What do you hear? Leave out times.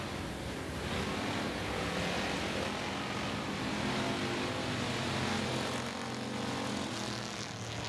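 Several dirt-track Factory Stock cars racing in a close pack, their engines running hard with pitches rising and falling as they power through the turns.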